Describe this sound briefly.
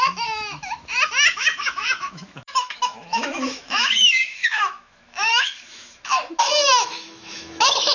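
Babies laughing hard in long runs of rapid, pulsing giggles and belly laughs, broken by a few short pauses.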